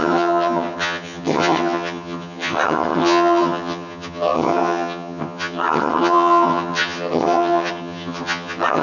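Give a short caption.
Long tennis rally on a clay court.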